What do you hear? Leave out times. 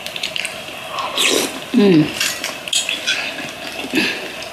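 Metal spoon and fork scraping and clinking against a plate.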